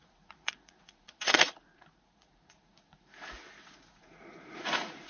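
Handling noise close to the microphone: a few faint clicks, then a short loud rustle about one and a half seconds in. After a quiet stretch, soft rustling returns and ends in a low thump.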